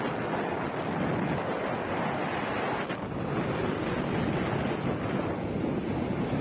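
Loud, steady wind buffeting on the microphone from riding along a road at speed, a continuous rushing noise with no break.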